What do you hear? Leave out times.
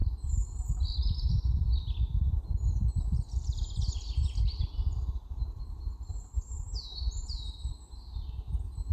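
Small birds chirping and singing in many short calls over a low, uneven rumble.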